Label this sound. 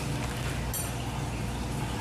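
room tone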